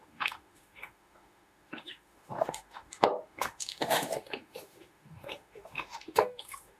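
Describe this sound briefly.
Close-miked mouth sounds of drinking and eating.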